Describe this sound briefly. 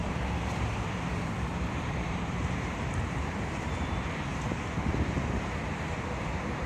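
Steady road traffic noise from passing vehicles.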